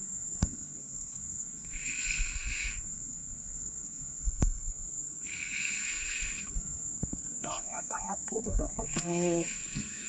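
Insects calling: a steady high shrill, joined twice by a lower buzzing call about a second long. Two short sharp knocks fall in between.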